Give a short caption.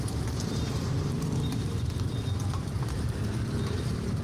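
Oil sizzling on a large flat iron pan as cubes of rice-flour cake and eggs fry, with a metal spatula scraping and clicking against the pan now and then. A steady low rumble runs underneath.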